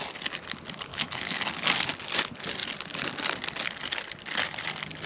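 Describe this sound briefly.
Plastic burger packaging crinkling and rustling as it is handled, in long bursts with short pauses between them.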